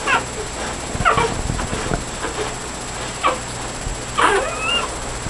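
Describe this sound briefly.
Three-week-old puppies squeaking and whimpering while nursing: a string of short, high, wavering squeaks.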